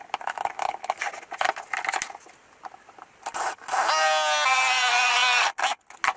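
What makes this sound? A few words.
power tool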